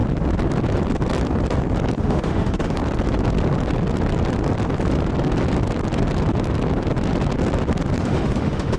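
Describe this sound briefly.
Wind rushing over the microphone at the window of a moving coach bus, a steady low buffeting mixed with road rumble.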